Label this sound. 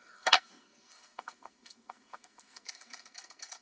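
hand tool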